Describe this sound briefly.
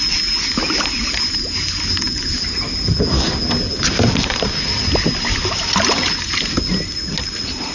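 A baitcasting reel being cast and fished.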